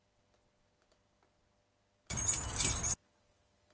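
A short recorded sample of keys jangling is played back once. It lasts a bit under a second, starts about two seconds in and cuts off abruptly.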